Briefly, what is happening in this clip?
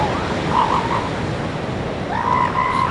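Ocean surf washing steadily onto a rocky shore, with short animal calls sounding over it several times.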